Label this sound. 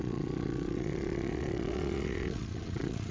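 pitbike engine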